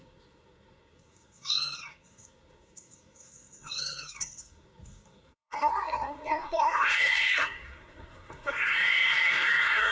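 A kitten giving two short, high mews, each rising and falling in pitch. Then an adult domestic cat gives two long, loud, drawn-out meows, the first rising in pitch, the second held level.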